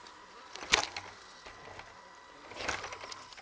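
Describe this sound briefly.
Onboard sound of a small electric RC rock crawler driving over rough, rocky forest ground.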